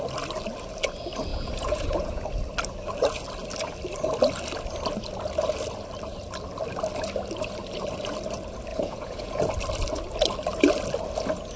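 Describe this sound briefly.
Kayak being paddled: water trickling and splashing in many small, irregular plops around the paddle and hull.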